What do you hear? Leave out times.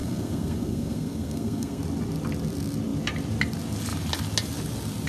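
Green beans, carrots and red capsicum stir-frying in a stainless steel wok: a steady sizzle.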